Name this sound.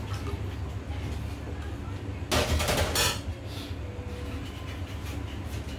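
kitchen utensils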